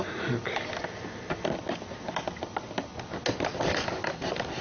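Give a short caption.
Scattered small clicks, taps and rustles in a small room.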